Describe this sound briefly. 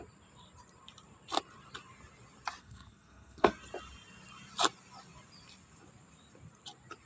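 Eating by hand from a steel plate: fingers scraping and working food on the metal.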